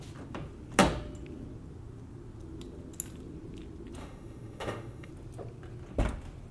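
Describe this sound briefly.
A few sharp clicks and knocks from handling a key fob and a car door.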